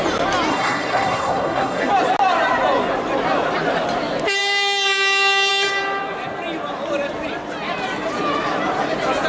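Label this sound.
horn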